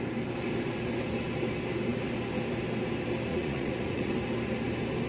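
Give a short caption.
Steady drone of a commercial kitchen exhaust hood and ventilation fan, a constant rushing noise with a low hum.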